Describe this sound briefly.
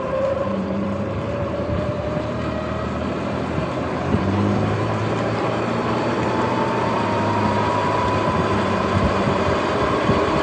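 Sur-Ron X electric dirt bike picking up speed.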